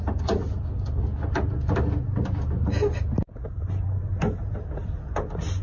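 Scattered light clicks and taps of hands working fasteners on the underside of a car's trunk lid, over a steady low hum. The sound cuts out for an instant a little past halfway.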